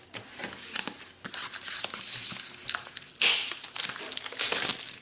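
Clear plastic shrink wrap crinkling and crackling as it is peeled and pulled off a cardboard product box, in irregular rustles with louder stretches about three and a half seconds in and near the end.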